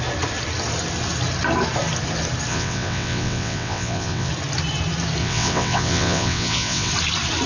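Oil and butter sizzling in a non-stick wok while a wooden spatula stirs and scrapes, over a steady low hum. One sharp knock about one and a half seconds in, probably the spatula against the pan.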